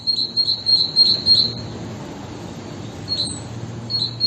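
Insect chirping faintly in a rapid series of high chirps, about three to four a second, with a pause of about a second and a half in the middle.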